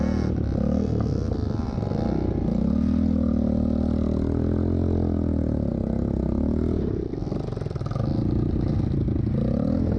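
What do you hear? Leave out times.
Dirt bike engine revving up and down over and over.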